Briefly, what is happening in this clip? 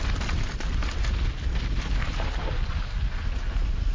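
Heavy wind rumble on a GoPro HERO4's microphone as a Santa Cruz Bronson mountain bike descends a loose, rocky downhill trail at speed, with a dense patter of quick clicks and rattles from the bike over the rough ground.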